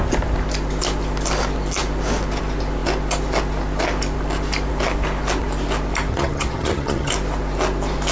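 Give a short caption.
Close-up biting and chewing of chicken feet: a steady run of small crunches and wet mouth clicks, with a low steady hum underneath.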